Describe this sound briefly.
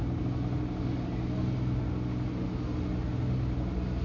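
Steady low engine hum, unchanging throughout.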